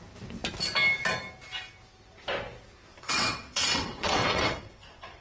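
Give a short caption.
Wooden kindling sticks clattering and knocking as they are laid out on a steam locomotive's steel footplate.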